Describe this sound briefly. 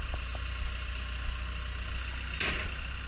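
Caterpillar compact track loader's diesel engine running as the machine backs up.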